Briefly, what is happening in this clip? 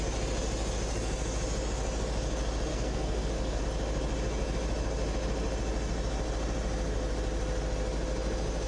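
Scania 143M's V8 diesel engine running steadily at a constant speed: a deep, even drone with a faint steady whine on top.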